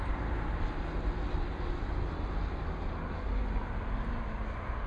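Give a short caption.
Steady rumble of traffic on an elevated highway, with no single vehicle standing out.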